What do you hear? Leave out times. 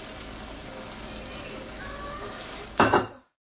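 Clay rice pot sizzling softly on the burner.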